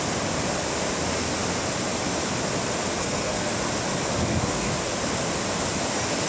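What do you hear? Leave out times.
Typhoon floodwater rushing down a stepped concrete weir in a swollen river channel: a steady, loud rush of white water, the river in spate after a night of torrential rain.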